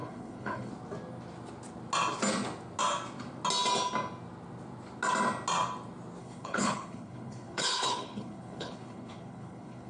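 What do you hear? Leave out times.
Steel tire-changer bar clanking against the wheel rim and the changer's post as it is levered around to push a car tire's bead onto the rim: about a dozen irregular metallic knocks, each with a short ring.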